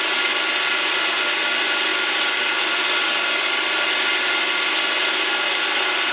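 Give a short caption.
Vertical milling machine running steadily, its milling cutter taking a cut across a small mixture screw held in the chuck, with a steady multi-tone gear and spindle whine.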